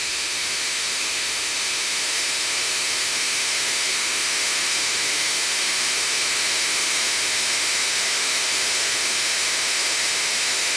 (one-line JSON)
{"title": "heinerscheid, cornelyshaff, brewery - heinerscheid, cornelyshaff, gas outlet", "date": "2011-09-12 18:04:00", "description": "Almost finally we can listen to the sound of gas that develops with the alcoholic fermentation and that is needed to be released from the fermentation tanks regularly through a special outlet.\nHeinerscheid, Cornelyshaff, Gasaustritt\nFast am Ende können wir das Geräusch des Gases hören, das mit der alkoholischen Fermentation entsteht und regelmäßig aus dem Fermentationstank durch einen speziellen Gasaustritt herausgelassen wird.\nHeinerscheid, Cornelyshaff, valve d'échappement des gaz\nEt enfin, nous pouvons entendre le bruit du gaz qui se forme lors de la fermentation alcoolique et qui a besoin d’être régulièrement expulsé des cuves de fermentation par une valve spéciale.", "latitude": "50.10", "longitude": "6.09", "altitude": "525", "timezone": "Europe/Luxembourg"}